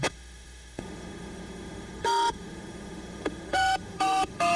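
Touch-tone (DTMF) beeps sent over a two-way radio and heard through a receiving radio, with a steady hiss of radio static behind them: a short tone about two seconds in, then a quick run of four near the end. They enter the touch-tone command that calls up the repeater's voice-command prompt.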